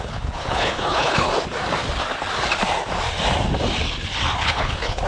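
Strong wind buffeting the microphone: a loud low rumble with a rushing hiss that swells and eases.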